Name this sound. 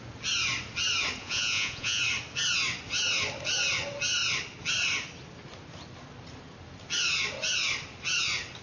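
jay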